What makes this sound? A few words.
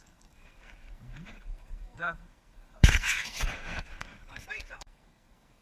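splash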